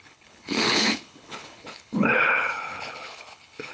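A man sniffing and breathing hard, his nose running from the burn of a ghost pepper. There is a sharp sniff about a second in, a long breathy exhale around two seconds in, and another sniff at the end.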